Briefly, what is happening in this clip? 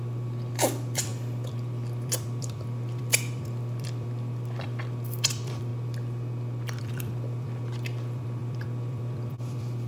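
Close-miked eating mouth sounds.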